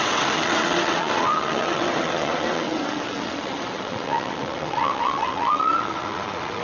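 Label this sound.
fire truck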